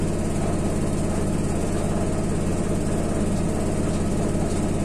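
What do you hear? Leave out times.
Whirlpool washing machine running with a steady, even motor hum in the last minute of its programme.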